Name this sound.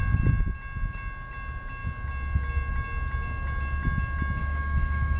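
crossing bell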